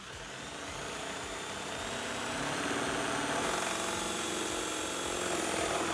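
Cordless drill running steadily as it drills a pilot hole out wider with an 11/32 inch bit through the car's deck lid; its pitch drops slightly about three and a half seconds in.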